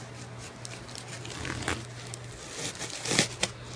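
Plastic wrapping and packing tape crinkling and tearing as a parcel is pulled open by hand: scattered rustles, with the loudest crackle near the end.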